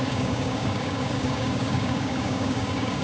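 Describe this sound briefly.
Steady low mechanical hum with faint steady tones, running without change.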